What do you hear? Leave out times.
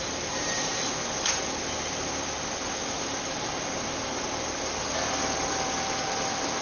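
Richpeace automatic pattern sewing machine running, under a steady mechanical din of other garment-factory machines.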